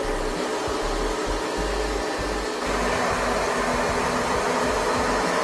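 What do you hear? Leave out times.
Lefant M1 robot vacuum running: a steady whirring hum of its suction fan while it drives and cleans.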